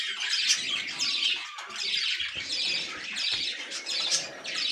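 Budgerigar nestlings calling without a break in a quick, raspy chatter of short squawking chirps.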